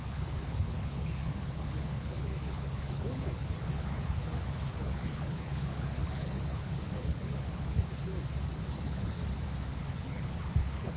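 Insects trilling steadily in coastal grass: one unbroken high note with a faintly pulsing one above it. Underneath runs a low, even rumble of sea breeze, and there are a couple of faint knocks in the second half.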